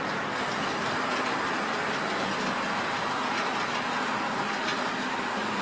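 Model train of three VR locomotives and a long rake of grain wagons running along the track: a steady whirring hiss of motors and wheels, with faint irregular clicks from the wheels over rail joints.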